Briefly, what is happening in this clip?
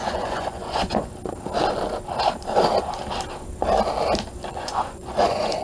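Packaging being handled and torn open by hand to get the darts out: crinkling, scraping and many small clicks.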